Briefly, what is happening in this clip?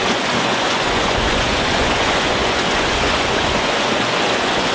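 Steady rush of water pouring down a wooden flume into a pool and churning in a foaming whirlpool: a natural 'washing machine' used for laundry.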